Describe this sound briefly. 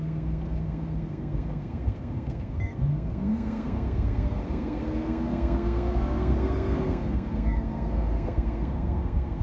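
Police car sirens sounding in short rising and falling whoops.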